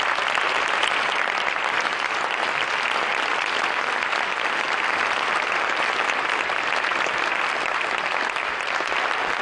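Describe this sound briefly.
Audience applauding.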